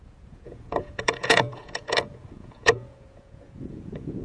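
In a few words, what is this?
air rifle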